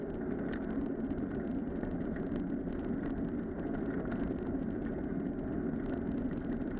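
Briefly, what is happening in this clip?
Bicycle riding along a tarmac path: a steady rumble of tyres and wind.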